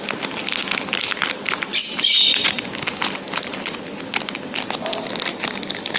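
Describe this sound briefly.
Crinkly packaging being handled by hand: a steady run of small crackles.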